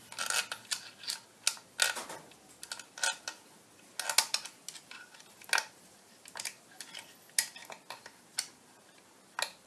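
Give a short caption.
Irregular light metallic clicks, taps and scrapes of a steel circlip and a hand tool against a gear shaft in a lathe apron, as the circlip is worked along the shaft into position.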